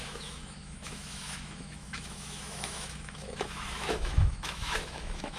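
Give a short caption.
Rake dragging through loose waxed dirt on a plastic tarp in repeated scraping strokes.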